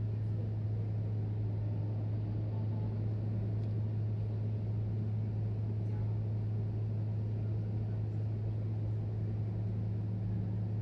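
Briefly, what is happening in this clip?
Scania K230UB bus's diesel engine running under way, heard from inside the passenger cabin as a steady low hum with road rumble.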